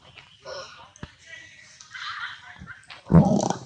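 Macaques calling: faint short calls, then a louder, lower call about three seconds in.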